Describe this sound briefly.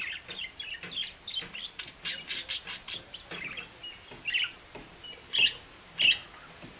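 Caged budgerigars chirping and warbling.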